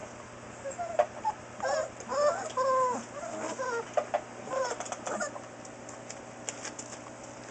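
Four-week-old Newfoundland puppies whining and squeaking: short high cries that bend up and down, several overlapping, from about a second in to about five and a half seconds, with a few light ticks scattered around them.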